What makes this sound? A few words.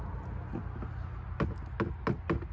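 plastic cover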